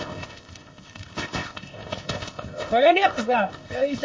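Light clicks and rustles of fish being pulled free of a mesh fishing net in a wooden boat. About three seconds in, a short, louder rising-and-falling vocal call, most likely a man's voice.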